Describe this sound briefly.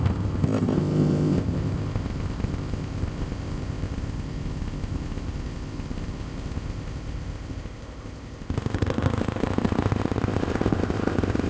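Kawasaki W1 Special's vertical-twin engine and exhaust pulling the motorcycle along.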